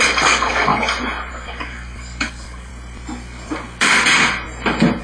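Light clicks and knocks of objects being handled on a table, with a short rustle about four seconds in, over a steady low electrical hum.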